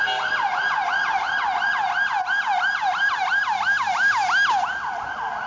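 Ambulance siren in a fast yelp, its pitch sweeping down from high to low about three times a second, loud as the ambulance passes close by, and easing slightly near the end.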